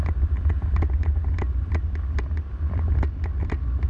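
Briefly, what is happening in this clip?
Microlight trike's pusher engine running at low power as it rolls on the ground.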